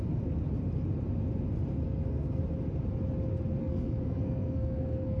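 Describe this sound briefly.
Steady cabin noise of an Airbus A321neo in flight, heard from a window seat over the wing: a low, even rumble of engines and airflow.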